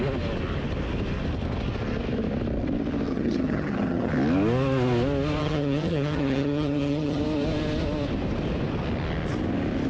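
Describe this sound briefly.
KTM 250 SX two-stroke engine with a KTM factory expansion chamber and Pro Circuit R304 shorty silencer, ridden hard. Its revs climb and fall repeatedly as the throttle is opened and chopped.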